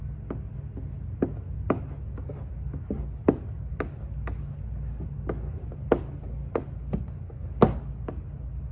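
Plastic squeegee clicking and tapping against wet protective film on a car headlight: about fifteen short sharp clicks at uneven spacing, roughly two a second, the loudest near the end, over a steady low hum.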